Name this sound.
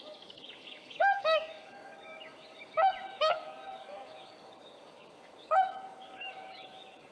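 swan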